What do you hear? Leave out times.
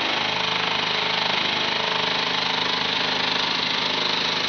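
Electric vibrating table running steadily under concrete-filled paving moulds: a constant mechanical hum and rattle as the wet concrete is shaken and compacted.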